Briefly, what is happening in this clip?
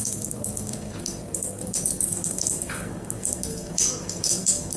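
Lush Dragon's Egg bath bomb fizzing in bathwater: small bubbles popping and crackling in irregular sharp clicks, like faint drips.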